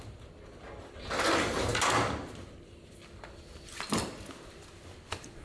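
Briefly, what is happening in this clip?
Clothes and a towel being handled and put down on a bench.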